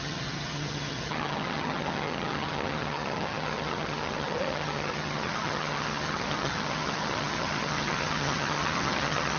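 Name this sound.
creek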